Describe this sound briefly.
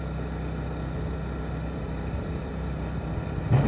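The petrol engine of an Arpal trailer-mounted wood chipper runs steadily.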